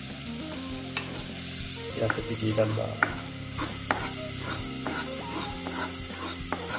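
Metal spoon stirring dry flour in a pan on the stove, with irregular scrapes and clicks of the spoon against the pan.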